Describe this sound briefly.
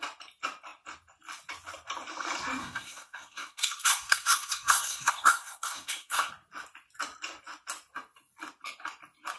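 Close-miked ASMR crunching and chewing of crisp fried food.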